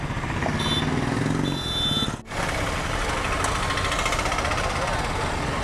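Sport motorcycle engine running while riding in town traffic, with wind and road noise on a helmet microphone. The sound breaks off briefly about halfway through.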